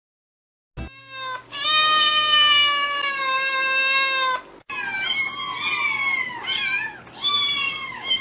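A cat meowing. A short meow about a second in is followed by one long, steady, drawn-out meow, then, after a brief break, a quick run of shorter meows that each fall in pitch.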